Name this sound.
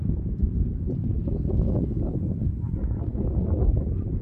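cattle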